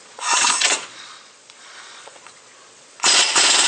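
Impact wrench hammering on the rear differential's pinion nut to zip it off: a brief burst about half a second in, then a loud, steady hammering run from about three seconds in.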